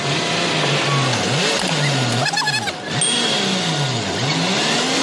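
Heavy diesel machinery engine running, its pitch sagging and recovering twice, as an engine does under changing load. A sharp knock comes just under two seconds in, followed by a brief rattle of clicks.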